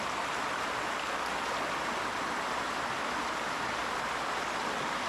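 Steady rush of creek water flowing over shallow rocky riffles.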